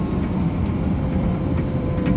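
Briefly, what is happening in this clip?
Ride inside a BKM 321 trolleybus under way.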